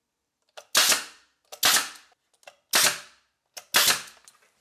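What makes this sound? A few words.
nail gun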